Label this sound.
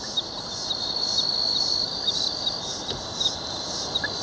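cricket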